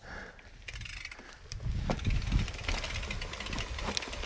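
Scott Spark RC mountain bike rolling over a rough trail: tyre rumble and small rattles and clicks, getting louder about two seconds in.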